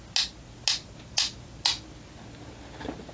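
Five sharp clicks, about two a second, as one paintbrush is tapped against another to spatter nearly undiluted watercolour paint off the loaded kolinsky sable round brush.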